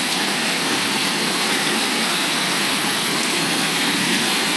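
Heavy wind-driven rain pouring down in a violent thunderstorm: a steady, even hiss of the downpour.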